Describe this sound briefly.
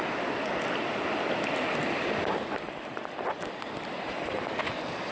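River rapids rushing around an inflatable kayak.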